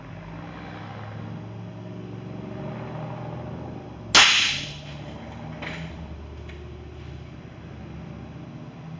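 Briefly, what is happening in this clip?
A single air-rifle shot from a Gamo Magnum .22.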